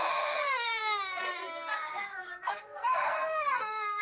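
A baby crying: a long wail that starts suddenly and falls in pitch, then a second, shorter wail about three seconds in.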